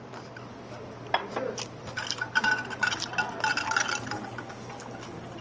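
A straw stirring a drink in a tall glass: a quick run of clinks and rattles against the glass with a faint ringing, from about two and a half to nearly four and a half seconds in, after a single click.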